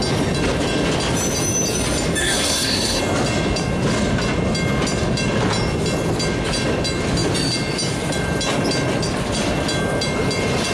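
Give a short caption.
Freight cars, mostly empty centerbeam lumber flatcars, rolling slowly past, their wheels clicking steadily over the rail joints with a rumble of running gear. Faint high wheel tones come and go.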